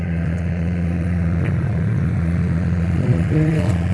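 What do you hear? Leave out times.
A motor vehicle's engine idling close by.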